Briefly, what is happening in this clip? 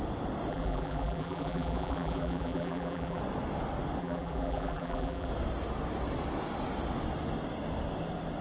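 Steady rush of wind and road noise from a bicycle ride on wet roads.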